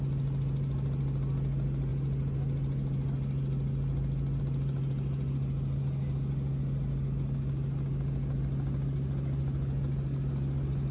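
Helicopter in flight, heard from inside the cabin: a loud, steady engine and rotor drone with a strong constant low hum.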